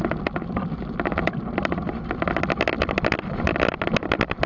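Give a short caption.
Mountain bike rolling over a rough dirt and stony track, heard from a bike-mounted camera: steady wind rush and tyre rumble with constant small knocks and rattles from the bike and mount.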